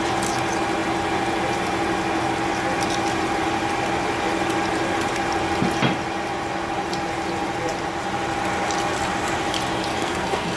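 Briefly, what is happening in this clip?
HMT L22TP turret lathe drilling: the spindle turns the chucked workpiece while a twist drill in the turret feeds in under a flood of splashing coolant.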